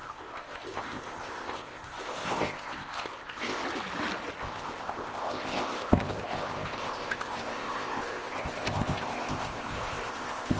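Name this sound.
creek water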